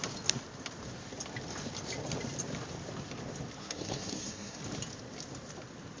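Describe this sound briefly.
Inside a vehicle's cabin: tyres rolling slowly over a stony, leaf-covered dirt trail, a steady rumble with many scattered clicks and pops of gravel.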